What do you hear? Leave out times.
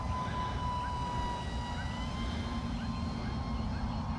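Electric motor and propeller of a small sub-250 g RC flying wing whining steadily in flight.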